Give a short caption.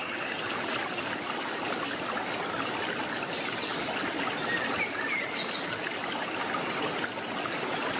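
Steady rush of flowing water.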